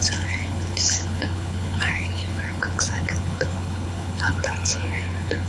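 Soft, quiet whispering close to the microphone, broken by several sharp clicks.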